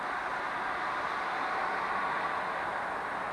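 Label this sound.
traffic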